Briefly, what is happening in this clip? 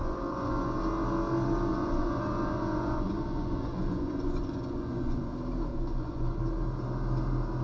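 Race car's engine heard from inside the cabin, running hard around a lap, its pitch climbing and dropping again and again with throttle, braking and gear changes.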